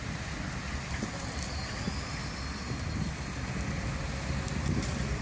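Heavy dump truck's diesel engine running steadily, a low drone, with cars passing on the road in front of it.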